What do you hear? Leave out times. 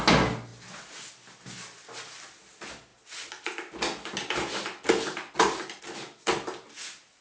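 Irregular knocks and thumps.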